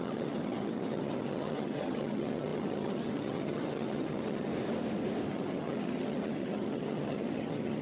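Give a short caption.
Passenger train crossing a steel truss bridge overhead.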